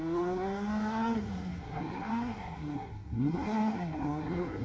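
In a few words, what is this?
sports car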